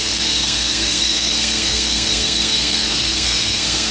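Pressure cooker letting off steam: a steady hiss with a thin, high whistle, over frying oil sizzling in a pan. A sharp knock about four seconds in.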